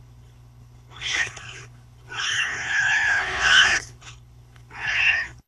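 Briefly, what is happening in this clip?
Domestic cat meowing over and over: a string of about fifteen meows, some short and several long and drawn out, with wavering pitch. A steady low electrical hum runs underneath.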